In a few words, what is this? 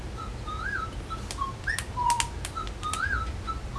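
chirps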